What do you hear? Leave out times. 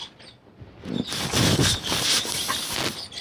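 Rustling and scuffing noise in two loud bursts, with scattered clicks between, from the camera being handled and plastic toy trucks being pushed about on carpet.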